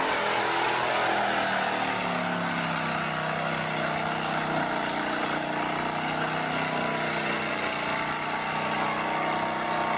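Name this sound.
truck engine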